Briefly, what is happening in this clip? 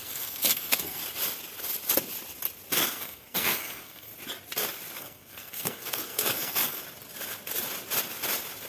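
Dry banana leaves and brush crackling and tearing as they are pulled away by hand and hacked with a machete, in irregular short strokes throughout.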